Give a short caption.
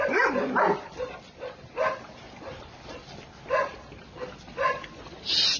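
Dobermans barking and yelping in short separate bursts while they chase and play-fight.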